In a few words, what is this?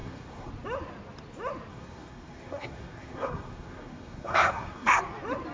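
dog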